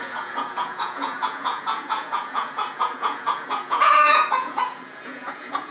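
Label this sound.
chicken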